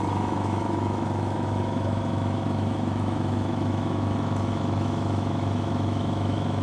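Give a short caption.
Vacuum pump running steadily, drawing suction through a Büchner funnel filtration: a low buzzing hum with a steady high whine over it.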